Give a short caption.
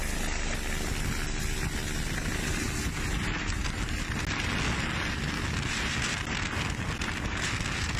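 Twin-turbine Eurocopter EC145 helicopter running close by at hover, a steady blend of rotor and turbine noise.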